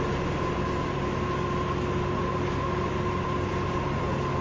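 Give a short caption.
Interior running noise of a Tokyo Monorail car pulling into a station: a steady rumble with a thin, even motor whine.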